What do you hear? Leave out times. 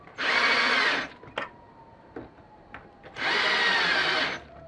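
Cordless drill with a quarter-inch drive socket driving screws into a blind mounting bracket, in three short bursts.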